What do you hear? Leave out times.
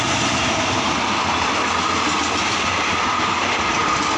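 A GEK diesel-electric locomotive with a Cummins KTA-38L engine hauling a passenger train past.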